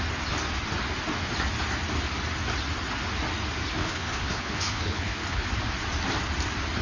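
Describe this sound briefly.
Heavy rain falling on a car's windshield and body, heard from inside the moving car, steady throughout over a low rumble from the car.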